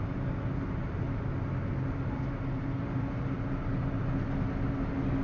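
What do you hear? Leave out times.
Steady low drone of a ferry's engines, a constant hum over a rushing noise, swelling slightly now and then.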